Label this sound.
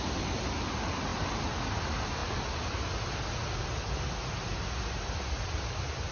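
waterfall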